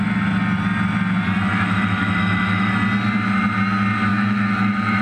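Six brushless motors and propellers of a DJI F550 hexacopter running steadily in flight, heard from on board: a constant hum with a high whine that edges up slightly in pitch.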